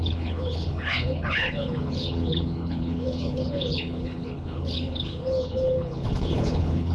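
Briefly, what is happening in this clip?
Wood duck ducklings peeping over and over in short, high calls.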